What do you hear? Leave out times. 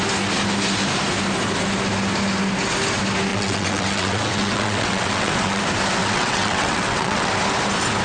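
Freight train of tank cars rolling past: a steady rumble of wheels on the rails, with a low hum that fades in and out.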